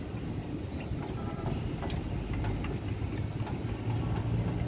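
Steady low outdoor rumble, with a few faint clicks scattered through it.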